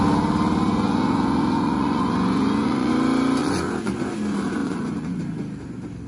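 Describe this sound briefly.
1968 GMC pickup doing a burnout: the engine revs climb steadily with the rear tyre spinning.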